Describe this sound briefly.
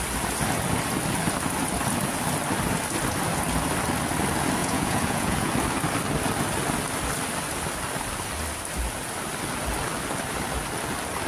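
Heavy rain falling steadily, a dense, even hiss of drops on roofs and wet ground, with low rumbles coming and going.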